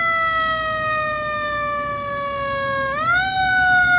Fire Truck w-Siren & Air Horn
sirens, horn, fire, emergency, firetruck, fire-truck, police, 911, ambulance, alarm, siren